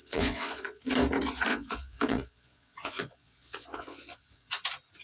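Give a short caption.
Wooden spatula stirring granulated sugar and roasted almonds in a non-stick pan.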